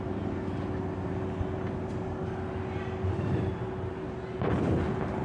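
A firework shell bursting with a loud bang about four and a half seconds in, over a steady low hum.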